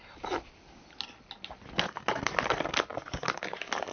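Freeze-dried meal pouch crinkling and rustling as it is handled and folded in the hands, with a dense run of crackles from about two seconds in.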